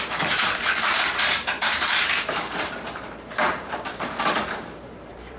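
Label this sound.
handling noise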